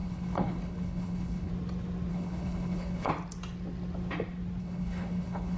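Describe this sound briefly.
Kitchen knife cutting carrots on a wooden cutting board.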